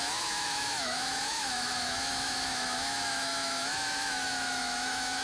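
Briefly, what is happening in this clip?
FPV quadcopter's brushless motors and propellers whining at high throttle, the pitch wavering as the throttle changes.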